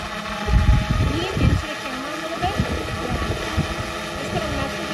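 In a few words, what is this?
wind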